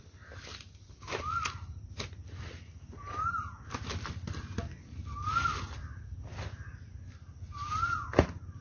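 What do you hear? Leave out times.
Live hen held upside down by its legs, flapping its wings in short rustling bursts.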